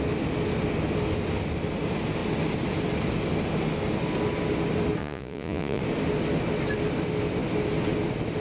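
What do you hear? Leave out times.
Cabin noise of an Airbus A340-600 taxiing onto the runway: a steady hum from its four Rolls-Royce Trent 500 engines at low power, with constant tones over a rumble and hiss.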